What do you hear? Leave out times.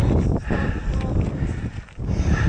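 Wind buffeting a helmet camera's microphone in a loud, steady rumble.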